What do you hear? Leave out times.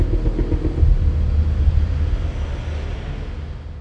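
Car engine running steadily, heard from inside the cabin.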